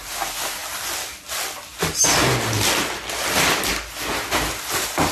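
Plastic bubble wrap rustling and crinkling as it is handled and pulled off, with scattered crackles; it is busiest in the second half.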